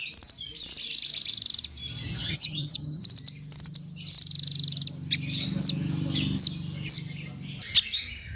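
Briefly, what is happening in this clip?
Blue nuthatch calling: a rapid, continuous series of short, sharp chirps and ticks, with a faint low hum underneath at times.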